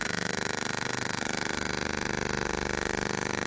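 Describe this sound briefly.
AC TIG welding arc at 200 amps on aluminium, burning from a 3.2 mm green (pure) tungsten electrode with a balled tip. It makes a steady buzz with a hiss, the welder's AC frequency set to 50 Hz.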